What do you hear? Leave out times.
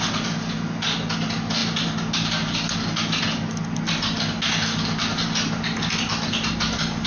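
Small clicks, taps and scrapes of Samsung Galaxy S5 parts being handled: tweezers and fingers on the circuit boards and the plastic-and-metal phone frame.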